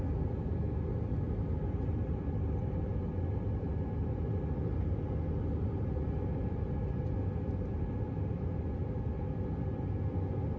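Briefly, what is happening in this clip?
Airbus A319-132 jet engines (IAE V2500 turbofans) at takeoff thrust, heard inside the cabin from a seat over the wing.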